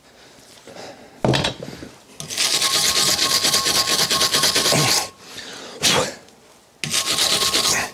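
A small hand tool scrubbed rapidly back and forth over the metal of a seized bedknife screw, in a dense run of fast strokes lasting a few seconds, with a shorter run near the end. A sharp knock comes before the scrubbing and another after it.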